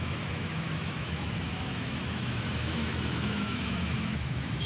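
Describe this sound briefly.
Steady street traffic noise, a continuous low rumble of passing vehicles.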